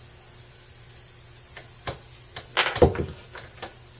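A few light clicks and a short scrape as a metal broadhead is handled and fitted onto an arrow shaft. The scrape, just under three seconds in, is the loudest part.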